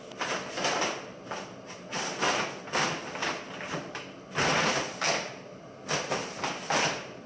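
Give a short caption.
Brown paper bag rustling and crinkling in irregular bursts as a cat paws at it and pushes her head inside, looking for a piece of paper in the bag.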